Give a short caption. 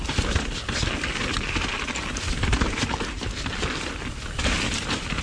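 Downhill mountain bike running fast down rough singletrack: a continuous, dense clatter of knocks and rattles from tyres, chain and frame over roots and rocks, over a steady rushing noise.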